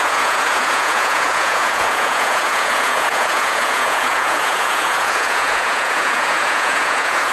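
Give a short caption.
Steady rush of a waterfall's falling water.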